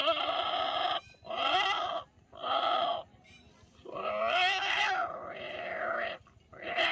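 A man imitating cats with his voice: five drawn-out meows and yowls, the fourth the longest, mimicking cats fighting.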